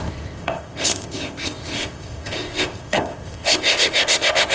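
Hand rasp filing the rough edge of a hole-saw cut in plywood. A few separate strokes come first, then a quick run of back-and-forth strokes near the end.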